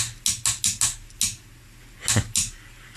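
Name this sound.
oscilloscope knobs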